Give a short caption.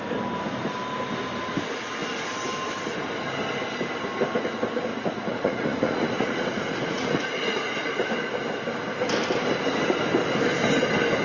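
New Jersey Transit passenger coaches rolling past close by as the train picks up speed, with a whine that rises slowly in pitch.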